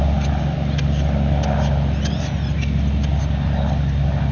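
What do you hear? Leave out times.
A motor running steadily with a low, even hum.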